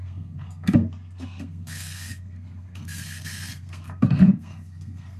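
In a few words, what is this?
spray bottle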